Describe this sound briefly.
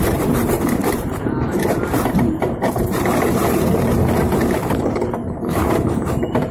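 Mountain bike rattling as it rolls down a rough dirt trail, its tyres running over dirt and ruts.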